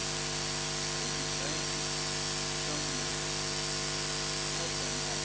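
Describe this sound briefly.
Low, steady electrical mains hum with hiss, and a faint high wavering whine above it.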